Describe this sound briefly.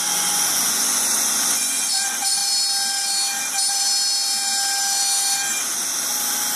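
Shapeoko XXL CNC router milling holes in an MDF waste board.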